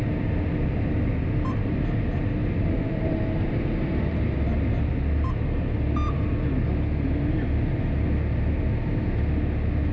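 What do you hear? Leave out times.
A heavy engine running steadily with a deep rumble.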